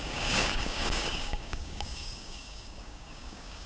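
Handling noise as a perfume bottle is put away: rustling, a dull knock about a second in and a sharp click about two seconds in.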